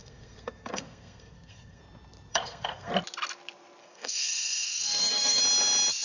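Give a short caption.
A few light clicks and knocks.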